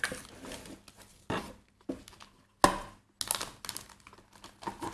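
A knife cutting through a baked mooncake in a thin plastic tray: irregular scraping and crinkling of the plastic, with one sharp click near the middle as the blade meets the tray.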